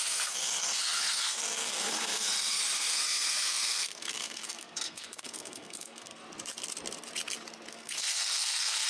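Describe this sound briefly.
Cordless angle grinder running as it cuts into an aluminum frame joint to open a gap for weld.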